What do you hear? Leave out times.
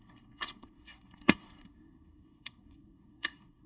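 Handling noise of a Fujica AX-3 35mm SLR camera body: scattered small clicks and knocks of its body, controls and strap.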